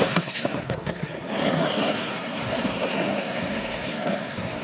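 Electric motor and geared drivetrain of a radio-controlled scale rock crawler whirring steadily as it crawls over loose ground.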